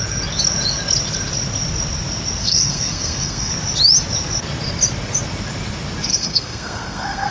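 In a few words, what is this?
bird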